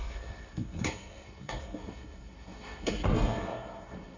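A door shut with a heavy slam about three seconds in, with a short ringing decay. A few lighter clicks and knocks come before it.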